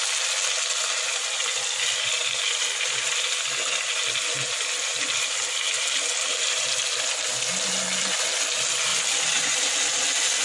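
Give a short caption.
Vegetables sizzling as they stir-fry in a hot wok, stirred with a spatula.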